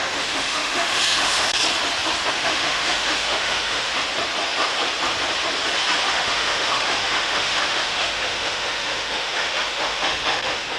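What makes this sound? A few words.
steam locomotive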